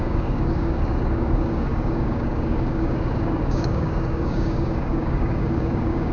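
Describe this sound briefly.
Scania truck's diesel engine running steadily, heard from inside the cab, with a constant low drone.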